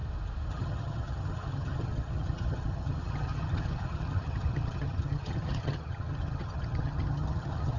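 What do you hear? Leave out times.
Steady low rumble of wind and travel noise on the microphone of an action camera moving along a road.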